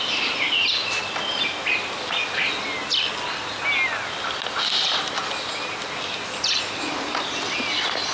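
Small birds chirping in short, scattered calls, some sliding up or down in pitch, over faint outdoor background noise. A single sharp click about four and a half seconds in.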